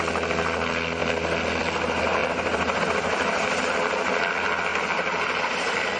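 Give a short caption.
Helicopter engine and main rotor running loud and steady at close range, with a fast rotor flutter.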